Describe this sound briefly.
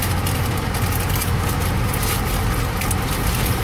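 Steady low rumble inside a car.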